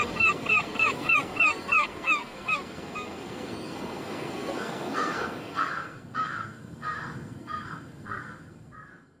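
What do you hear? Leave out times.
Gulls calling, several at once with overlapping cries.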